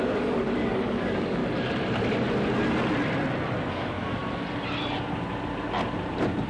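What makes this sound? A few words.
car engine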